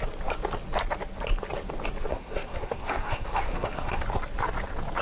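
Close-miked mukbang chewing: the wet, squishy smacking of a mouthful of soft, slimy food, a quick irregular run of small mouth clicks.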